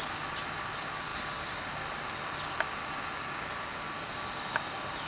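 Steady high-pitched chorus of crickets chirring, which cuts off abruptly near the end.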